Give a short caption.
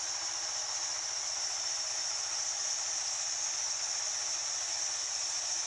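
Sawmill vertical band saw running and ripping lengthwise through a thick wooden slab.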